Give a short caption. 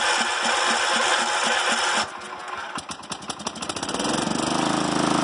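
Wheel Horse C160's single-cylinder Kohler engine on its first start since reassembly: a few clicks.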